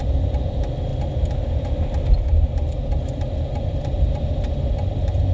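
An engine running steadily: a continuous low rumble with a faint steady hum above it.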